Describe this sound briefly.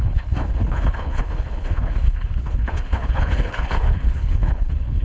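Dump truck tipping its bed: rock and soil slide and tumble out over the tailgate with a dense, rough crunching and clattering. Under it runs a steady low rumble of the truck's engine.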